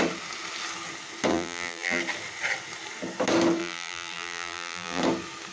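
Slotted metal spoon scraping and stirring amaranth greens in a metal kadai, several short scrapes with the loudest a little past the middle, over a faint steady sizzle from the pan.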